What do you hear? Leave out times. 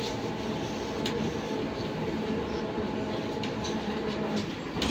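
Interior riding noise of a ZiU-682V-012 trolleybus.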